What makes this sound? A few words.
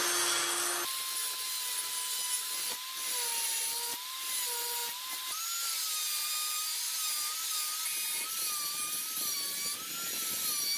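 die grinder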